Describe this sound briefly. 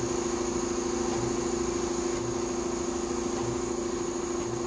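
Richpeace multihead computerised leather sewing machine running, its heads stitching car-upholstery leather panels: a steady mechanical hum with a high whine.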